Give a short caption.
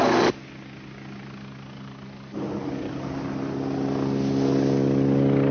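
Westland Wasp helicopter flying: a steady pitched engine-and-rotor drone with a rushing noise above it. It drops sharply quieter and jumps back louder several times, and swells as it comes closer in one of the quieter stretches.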